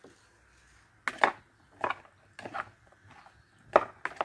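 Sliced raw potatoes being stirred with mayonnaise in a plastic bowl: about six short, irregular clacks and scrapes, starting about a second in.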